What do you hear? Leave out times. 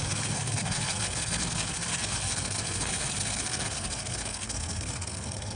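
Ground firework spraying sparks: a steady hiss packed with rapid crackling, growing louder.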